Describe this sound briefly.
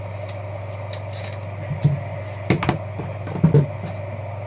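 Hands handling sealed cardboard trading-card boxes on a tabletop.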